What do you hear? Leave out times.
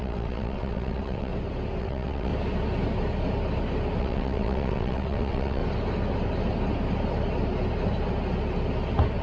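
A sailing yacht's inboard engine running steadily while the boat motors along.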